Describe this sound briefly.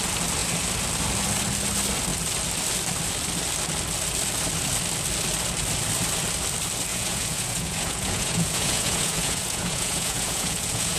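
Heavy rain pelting a moving car's windshield and roof, heard from inside the cabin, steady throughout, mixed with wet tyre and road noise.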